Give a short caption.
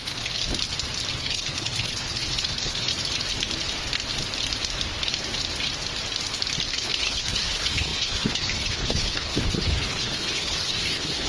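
Heavy rain pouring down steadily.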